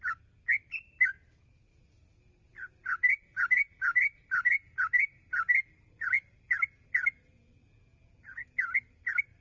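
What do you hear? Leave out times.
Yellow-vented bulbul (trucukan) singing.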